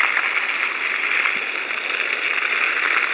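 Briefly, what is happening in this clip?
Water rushing steadily: a continuous even hiss of flowing water.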